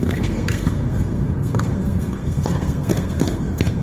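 A handful of sharp knocks on the hard tennis court, roughly 0.4 s apart, starting a little past halfway, the loudest in the middle of the run, over a steady outdoor hiss.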